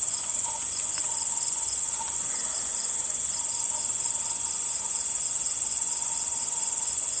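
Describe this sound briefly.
Insects chorusing.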